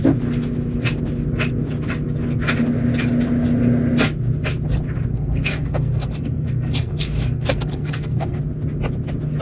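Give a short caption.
Small clicks and scrapes of a screwdriver and hex driver working the shock-mount screws on an RC nitro buggy.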